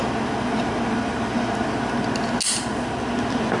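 Steady room noise with faint handling sounds of folding knives being moved: a light click just after the start and a brief brushing sound about two and a half seconds in.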